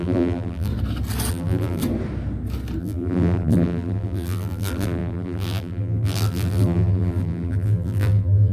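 Irregular clicks, scrapes and light rattles from a wire cage rat trap as a stiff white sheet is poked against its bars with a large rat inside.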